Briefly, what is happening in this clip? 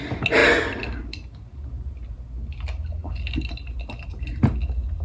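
A person sipping a drink through a straw from a glass mug.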